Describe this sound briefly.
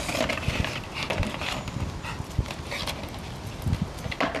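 Border terrier puppy barking in bouts as she attacks a plastic flower pot, with the pot knocking and scraping on concrete.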